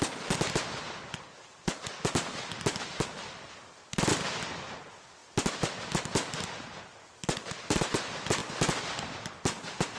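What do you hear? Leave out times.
Fireworks display: a near-continuous rapid barrage of bursting aerial shells and crackling stars.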